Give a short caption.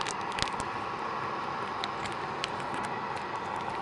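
Electric camp kettle heating water close to the boil.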